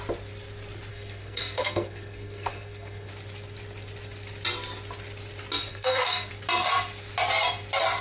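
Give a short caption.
Cooked spaghetti being added to and stirred into a creamy white sauce in a nonstick frying pan with a silicone spatula.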